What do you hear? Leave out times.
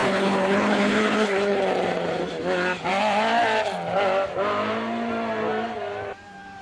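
Ford Escort Mk II rally car's four-cylinder engine revving hard through bends, its pitch climbing and dropping again and again with throttle and gear changes, with tyres squealing as the car slides.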